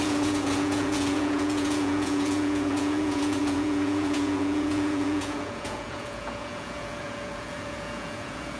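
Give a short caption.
Belt-type optical color sorter running while it sorts garlic cloves: a steady machine hum with a constant drone, over a dense run of fast clicks and taps from the air ejectors and the cloves dropping into the output bags.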